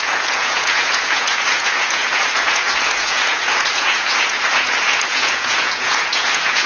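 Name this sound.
applause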